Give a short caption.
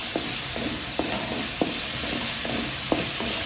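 Chopped capsicum, onion and tomato sizzling in oil in a metal kadai while being sautéed.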